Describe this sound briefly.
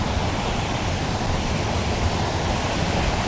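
Water running down a small stepped rock cascade in a stream channel.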